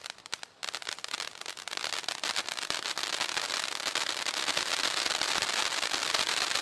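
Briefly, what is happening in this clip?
Ground fountain firework spraying sparks with a steady dense crackling hiss.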